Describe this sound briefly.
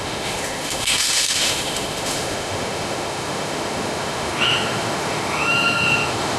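Birds calling over a faint steady hiss.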